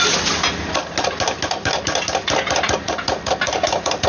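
A flat-faced metal meat mallet pounding a raw schnitzel cutlet flat through plastic cling film on a wooden cutting board. A few single strikes are followed, about a second in, by fast, even blows at about six a second.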